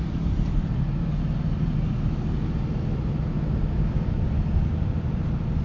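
Cummins 6.7-litre turbo diesel of a Freightliner rollback tow truck idling steadily.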